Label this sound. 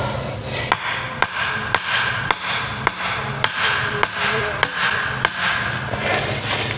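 post pounding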